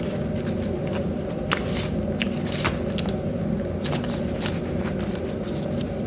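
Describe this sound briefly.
Soft paper crinkling and scattered light clicks as a handmade paper Glock 19 model is handled and its slide gripped, over a steady low hum.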